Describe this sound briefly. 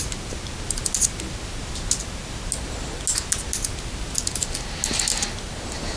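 Computer keyboard typing, faint, in scattered short runs of keystrokes.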